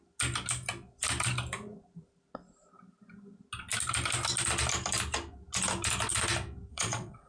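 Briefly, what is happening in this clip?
Typing on a computer keyboard.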